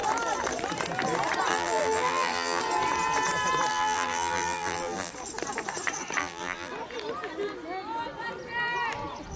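Several voices shouting and cheering at once in celebration of a goal. The shouting is dense at first, thins out about halfway through, and a few separate calls come near the end.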